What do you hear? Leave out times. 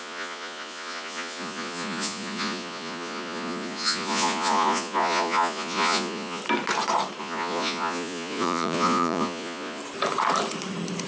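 Wooden spoon stirring and scraping through a thick, creamy rosé tteokbokki sauce in a nonstick frying pan, with soft clicks and knocks against the pan.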